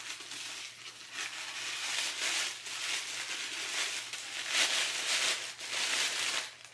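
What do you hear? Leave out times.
Bubble wrap and tissue paper crinkling and rustling as a wrapped item is pulled open by hand.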